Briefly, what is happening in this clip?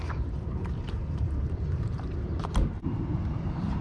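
Hands working cleaning putty into a car's plastic interior door trim: scattered light clicks and taps.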